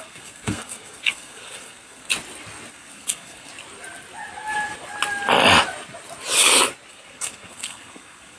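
Soft clicks and smacks of hand-eating and chewing, with a loud, harsh animal call about five and a half seconds in that sounds twice, about a second apart.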